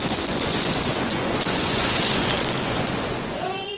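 LEGO Technic pull-back motor of the 42026 Black Champion Racer being wound: its ratchet clicks about ten times a second as the car is drawn back. After a single louder click there is a short whir of the motor running down, and the sound fades out at the end.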